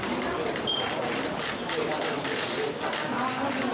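Indistinct voices of people in the room, with camera shutters clicking again and again and a short high beep about a second in.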